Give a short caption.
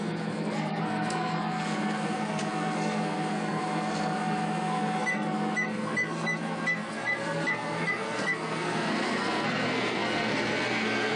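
ProForm Crosswalk 395 treadmill running: a steady motor hum.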